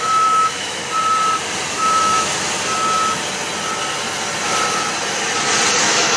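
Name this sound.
reversing alarm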